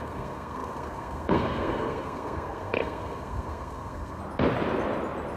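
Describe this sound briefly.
Fireworks bursting at a distance.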